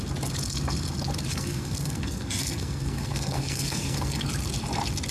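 Water splashing and trickling as a gill net is worked aboard a small river boat, with a low, steady motor hum underneath.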